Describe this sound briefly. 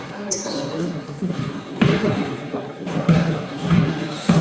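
Basketball bounced on a sports hall floor, with sneaker squeaks and echoing voices during a free-throw stoppage.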